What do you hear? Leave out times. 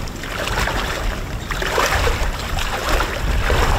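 A person in waders wading through shallow creek water.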